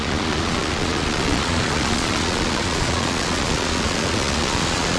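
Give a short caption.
Steady rush of a waterfall on a mountain headwater stream.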